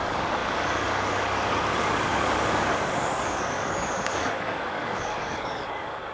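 Motorcycle riding along a highway: steady wind rush on the microphone with the engine and tyre noise underneath, easing off a little in the second half.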